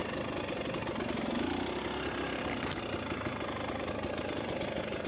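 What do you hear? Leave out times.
KTM 300XC single-cylinder two-stroke dirt bike engine running as the bike is ridden, its revs rising and falling with the throttle.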